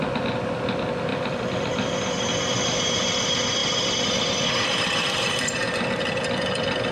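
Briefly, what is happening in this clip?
Milling machine spindle running and cutting into the cast aluminum flask's pin ear.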